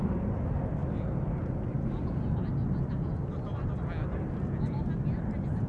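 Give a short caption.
Distant jet engines of two Boeing 737 airliners at takeoff power during their takeoff rolls, a steady low rumble that eases slightly.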